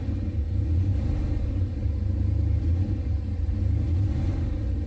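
Boosted 408 cubic-inch LS V8 running steadily a little above idle with the throttle held slightly open, a deep even rumble heard from inside the car. The engine is on only its third start since being built.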